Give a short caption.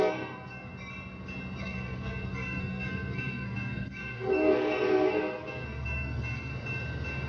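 Nathan K5LA five-chime horn on a California Amtrak cab car blowing four blasts.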